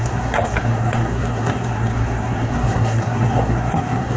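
Silicone spatula scraping and knocking against a blender jar and plastic pitcher as blended mango purée is emptied out: several light clicks and knocks, irregularly spaced, over a steady low hum.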